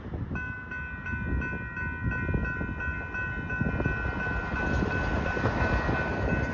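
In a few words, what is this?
railroad crossing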